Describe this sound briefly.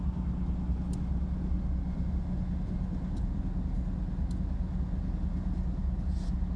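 CSX diesel locomotive's engine running steadily, a low rumble with a steady hum, with a few faint scattered clicks.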